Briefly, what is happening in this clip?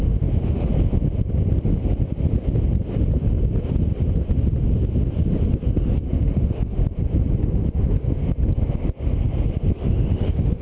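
Steady wind and road rumble on a roof-mounted action camera riding on a Mini at highway speed, with no clear engine note standing out.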